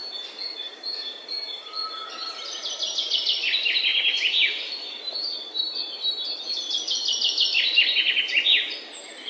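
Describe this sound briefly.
Birds singing.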